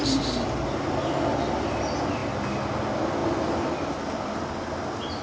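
Steady low background rumble with a faint hum, no distinct events.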